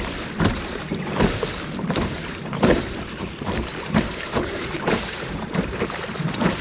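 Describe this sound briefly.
Sea kayak being paddled.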